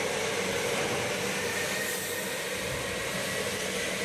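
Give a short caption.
Electric go-karts racing on an indoor track: a steady whine from the motors over a constant wash of tyre and machine noise that fills the hall, with a tone that wavers slightly as the karts speed up and slow down.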